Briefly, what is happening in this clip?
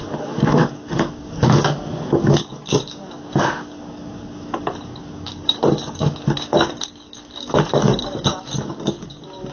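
A cat batting a dangling string toy from inside a cardboard box, making irregular knocks, taps and rustles as its paw hits the cardboard and the toy.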